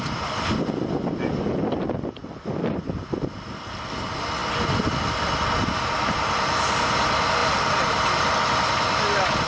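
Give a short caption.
Vehicle engines idling steadily, with indistinct voices over them.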